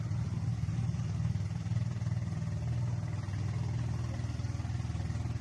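Boat engine running steadily, a low even hum with a fine pulsing beat and no change in speed.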